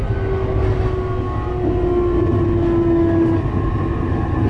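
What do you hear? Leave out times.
JR East E531 series electric train running, heard inside the car: a steady rumble of wheels on rail with several whining tones from the traction motors and inverter sliding slowly down in pitch as the train slows.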